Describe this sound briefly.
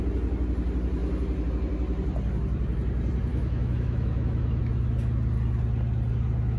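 LiAZ-677MB city bus's petrol V8 engine running steadily.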